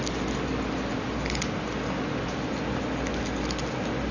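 A cockatiel pecking at popcorn on a computer keyboard, making scattered small clicks and crunches, with a short cluster about one and a half seconds in, over a steady low hum.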